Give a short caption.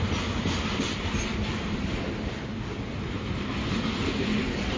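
Freight train of high-sided trash gondolas rolling past close by: a steady loud rumble with the wheels clacking rhythmically over the rail joints.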